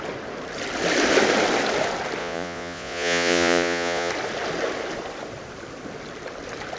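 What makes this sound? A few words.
waves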